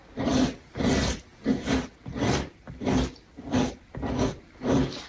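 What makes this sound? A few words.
hide fleshing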